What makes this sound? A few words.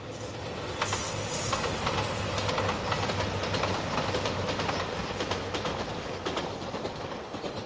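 train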